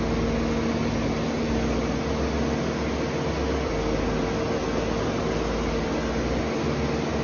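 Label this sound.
travel lift engine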